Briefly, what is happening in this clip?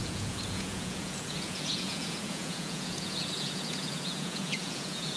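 Wild birds chirping and trilling over a steady outdoor hiss.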